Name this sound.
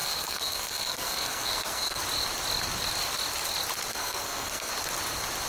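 insect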